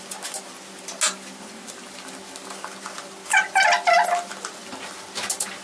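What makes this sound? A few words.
cat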